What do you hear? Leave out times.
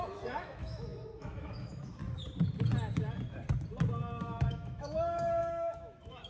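Basketballs bouncing on a hardwood gym floor in irregular thuds during play, with players' indistinct shouts and chatter echoing around the large gym.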